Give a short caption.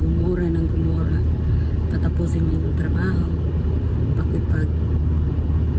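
Steady low rumble of a moving car heard from inside the cabin, with a woman's voice talking at times over it.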